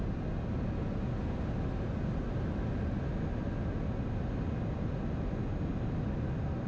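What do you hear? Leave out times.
Flight deck noise of an Embraer 175 airliner on final approach: a steady, deep rush of airflow and engine noise at constant loudness, with a few faint steady tones above it.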